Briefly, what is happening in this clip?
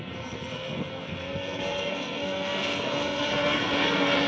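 Racing hydroplane's engine running at speed across the water, growing steadily louder as the boat approaches, with a steady high whine over its tone.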